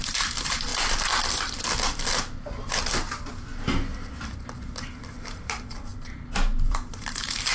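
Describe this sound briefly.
A 2020-21 Upper Deck Series 2 hockey retail box being torn open by hand and its card packs being handled and unwrapped, with irregular bursts of tearing and wrapper crinkling.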